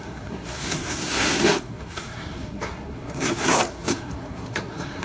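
Scissors cutting through the packing tape and cardboard seam of a box. One drawn-out cut grows louder over about a second, followed a couple of seconds later by a few short, sharp snips and scrapes.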